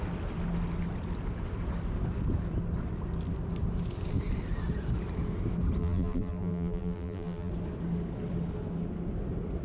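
Steady low drone of a boat's engine, with wind on the microphone and small waves washing against the rocks; the rumble swells for a couple of seconds around the middle.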